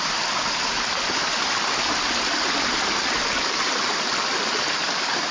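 A mountain stream running steadily, a continuous even rush of water with no breaks.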